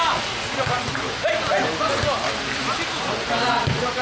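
Several voices calling out, with a few sharp knocks in between, the loudest near the end.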